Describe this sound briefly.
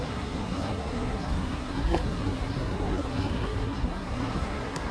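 Street traffic noise: a steady low rumble with a faint hum, and faint short high ticks recurring throughout.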